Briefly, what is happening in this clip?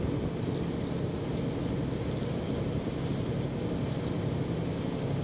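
Khlong Saen Saep express boat's diesel engine running steadily at cruising speed, a loud drone mixed with the rush of the churning wake at the stern.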